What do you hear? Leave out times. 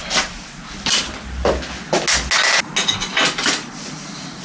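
Irregular knocks and clatter of hard objects being handled and set down.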